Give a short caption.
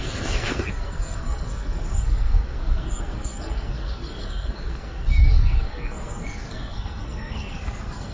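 Songbirds chirping and singing over a low rumble, with two brief low knocks.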